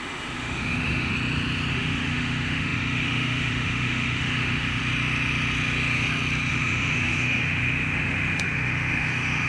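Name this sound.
engine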